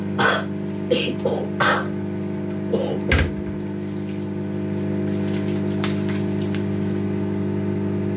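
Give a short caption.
A kitchen appliance runs with a steady mechanical hum.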